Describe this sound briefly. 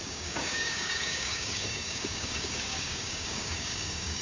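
A freight train's steel wheels screeching as the salt cars roll over a switch: several high squeal tones held steadily throughout.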